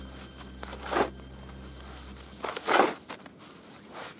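Snow being dug and thrown with a shovel: a few separate crunching scrapes, the loudest about a second in and again about three seconds in.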